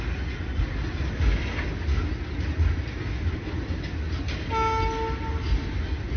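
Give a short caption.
A goods train of BTPN tank wagons rolls past with a steady low rumble and the clatter of wheels knocking over rail joints.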